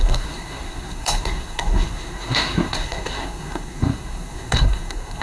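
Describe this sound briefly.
Scattered light clicks and taps from small radio parts being handled on a workbench.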